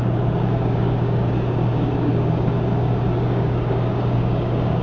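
Steady low hum under an even hiss: room tone, with no other event.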